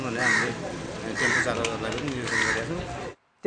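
A man speaking outdoors, with a bird's harsh call sounding three times about a second apart in the background. Near the end the sound cuts to a moment of silence, then another man's voice begins.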